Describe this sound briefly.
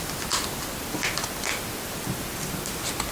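Metallised paper being folded and creased by hand.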